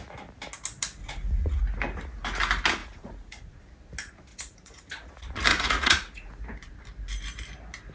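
Small steel screws clicking as they are set into holes in a metal flange and turned in by hand with an Allen key, with light metal taps and a few brief scraping rustles.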